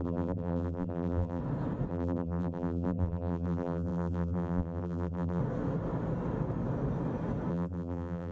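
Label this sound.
car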